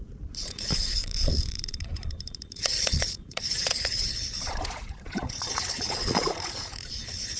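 Fishing reel cranked in short spells while a hooked bass is played toward the boat, its gearing whirring and clicking and stopping several times, over a low rumble.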